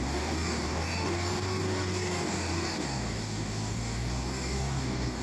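Toyota pickup's engine running under load at low speed as the truck crawls over a rock ledge. Its note shifts about halfway through. A sharp click comes right at the start.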